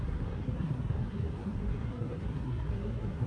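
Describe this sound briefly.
Corn-harvesting farm machinery running steadily: an unbroken heavy engine drone with a faint steady whine over it.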